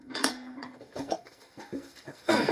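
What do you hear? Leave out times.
Claw hammer striking thin sheet metal on a workbench to fold its edges over: several separate metallic knocks with some ringing.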